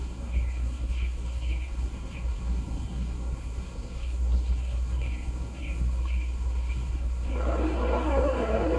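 A bird chirps repeatedly, short downward notes, over a low steady rumble that slowly grows louder. About seven and a half seconds in, a freight locomotive's horn starts sounding, a chord of several steady tones, and keeps blowing.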